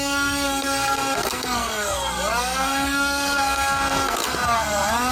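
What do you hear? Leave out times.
Buzzbee Alpha Auto 72 foam-dart blaster firing on full auto: a motor whine that rises in pitch as it winds.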